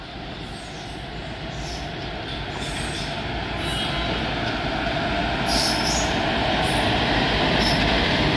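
Electric locomotive hauling a passenger express train, approaching and passing: the rumble of the locomotive and coaches on the rails grows steadily louder, with a few brief high squeaks about five and a half seconds in.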